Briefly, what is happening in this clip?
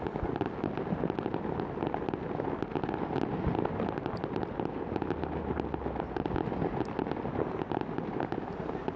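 Fireworks display: a dense, unbroken barrage of aerial shell bursts and crackle.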